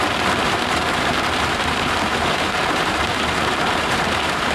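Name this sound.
rain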